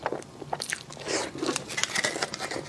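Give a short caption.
Close-miked biting and chewing of soft mochi cream cakes: wet mouth clicks and smacks.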